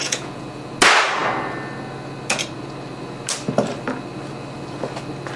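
A high-voltage capacitor bank, 70 µF charged to 6,400 volts, discharging through its probe into a remote control's circuit board: one loud, sharp crack about half a second in that rings out briefly. A few light clicks follow.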